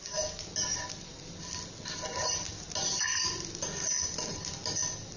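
Slices of steamed pearl millet dumpling sizzling in a stainless steel pan with a little coconut oil as they are turned over by hand. Irregular spells of light sizzle and scraping come with small taps against the pan.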